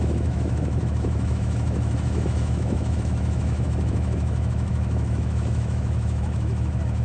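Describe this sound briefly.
Boat engine running steadily with a deep, even hum, heard from on board while the boat cruises.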